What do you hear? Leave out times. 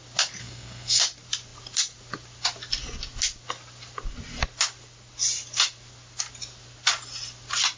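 Sharp, irregular clicks and ticks of an aluminium tripod leg being handled and adjusted.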